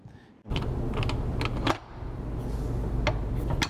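Shop machinery sounds: a steady low motor hum with scattered metallic clicks and clatter, starting just under a second in after a short quiet gap.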